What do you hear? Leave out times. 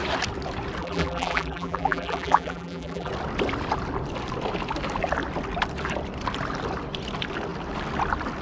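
Kayak paddle strokes: water splashing and dripping off the paddle blades as the kayak glides, in a steady wash of small splashes.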